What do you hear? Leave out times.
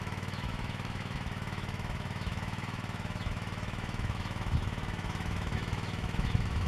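Small engine of a homemade minitractor running steadily while driving, growing gradually louder as it approaches.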